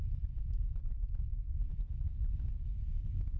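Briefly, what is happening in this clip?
Storm-force wind buffeting an action camera's microphone as a loud, continuous low rumble.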